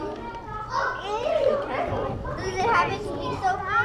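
Several young children talking over one another in indistinct chatter.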